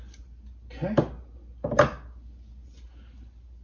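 Two sharp knocks of a metal 58 mm bottomless portafilter being handled and brought up into the group head of a CASABREWS 4700 Gense espresso machine, one at the very start and one just before the end. A short spoken "okay" falls between them.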